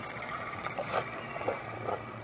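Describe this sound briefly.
Close-miked eating sounds: fingers mixing rice and curry on a plate, and chewing with many irregular crisp clicks and crunches.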